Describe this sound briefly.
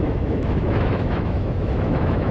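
Steady rumble of a moving freight train heard from on board, with wind buffeting the microphone.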